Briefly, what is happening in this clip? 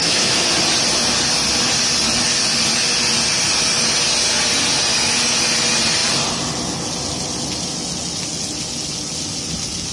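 Multiblade stone block cutter running, its large segmented circular saw blade spinning under a spray of cooling water, giving a loud, steady rushing hiss.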